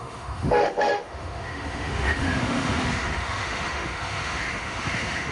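Brightline push-pull passenger train sounding its horn in two short blasts at the very start, then rushing past with steady wheel-on-rail rolling noise, which begins to fade near the end as the rear locomotive goes by.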